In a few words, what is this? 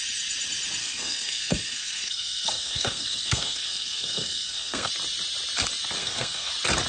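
insects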